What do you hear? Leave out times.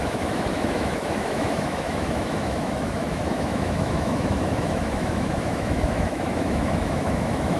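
Steady low rush of ocean surf breaking on the beach, with wind buffeting the microphone.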